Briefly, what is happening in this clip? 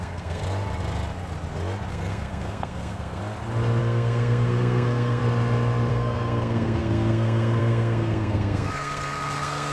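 Snowmobile engine running under load as it tows a cargo sled through deep snow, its pitch rising and falling with the throttle.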